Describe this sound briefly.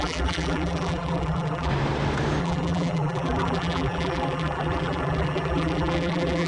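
Heavy rotator tow truck's diesel engine running steadily.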